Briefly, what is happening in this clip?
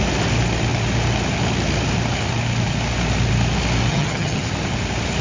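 Avro Lancaster bomber's four Merlin V12 engines running at low taxiing power, a steady deep drone with propeller noise.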